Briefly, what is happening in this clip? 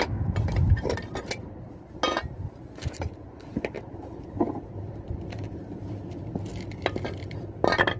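Irregular metallic clinks, knocks and scrapes as steel drum-brake shoes and a brake drum are handled and set down on concrete, over a steady low background rumble.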